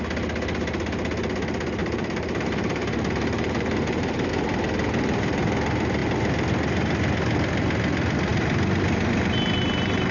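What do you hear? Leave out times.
Sonalika tractor's diesel engine running steadily while it drives a Gobind thresher through the PTO.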